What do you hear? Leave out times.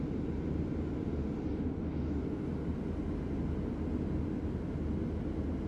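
Steady low rumble of a double-decker bus's engine and road noise, heard from inside the upper deck.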